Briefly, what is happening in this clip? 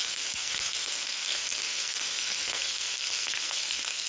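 An egg frying in a cast-iron skillet: a steady sizzle with frequent small pops and crackles.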